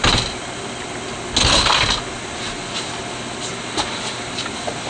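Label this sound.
handling noises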